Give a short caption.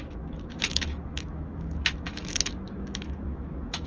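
Eurasian red squirrel cracking and chewing seeds from a pine cone.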